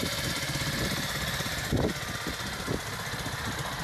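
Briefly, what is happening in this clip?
Sinnis Scrambler 125's single-cylinder engine idling.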